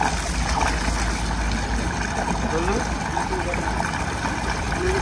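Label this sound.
water pouring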